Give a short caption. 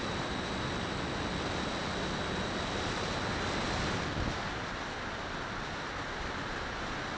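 Wind rushing over the microphone of a wing-mounted camera on a HobbyKing Walrus RC plane in flight, mixed with its electric motor and propeller.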